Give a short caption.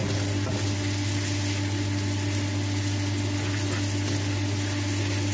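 Food sizzling in a non-stick frying pan over a gas flame as it is stirred with a spatula, with a few sharp knocks of the spatula against the pan.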